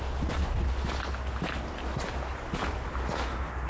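Footsteps crunching on a gravel path, a steady walking pace of about two steps a second.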